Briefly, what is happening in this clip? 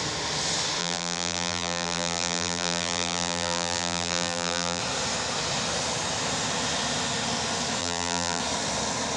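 Beechcraft King Air twin-turboprop taxiing close by, its turboprop engines and propellers running steadily at taxi power with a continuous hissing whine.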